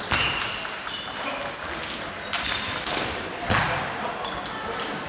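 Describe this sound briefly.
Table tennis balls clicking irregularly off bats and tables, from several tables in play at once, over a murmur of voices in a sports hall.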